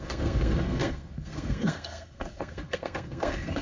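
Rustling and handling noise as someone reaches down the sides of a leather recliner to retrieve dice, with a few light knocks and a brief voice sound near the middle.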